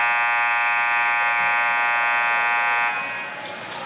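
Ice rink scoreboard horn sounding one steady buzzing tone for about three seconds, then cutting off.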